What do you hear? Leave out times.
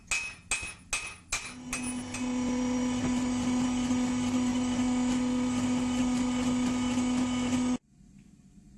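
A few scattered clinks of tools on the anvil.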